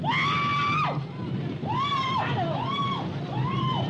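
Several people screaming and crying out in a run of high-pitched wails, one after another and sometimes overlapping, over a steady low rumbling noise.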